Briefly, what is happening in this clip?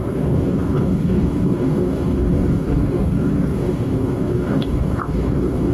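Steady whirring hum of a desktop PC's cooling fans, with the CPU and graphics card under near-full rendering load. A few faint ticks come through.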